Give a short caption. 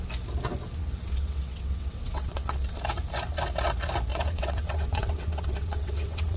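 Small screws being driven into a laptop's plastic bottom case with a PH0 precision screwdriver: a faint, irregular run of light clicks and scratchy ticks.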